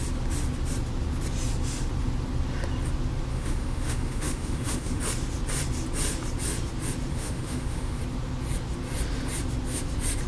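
Graphite pencil scratching faintly across drawing paper in many short strokes, with a brief lull about three seconds in, over a low room hum.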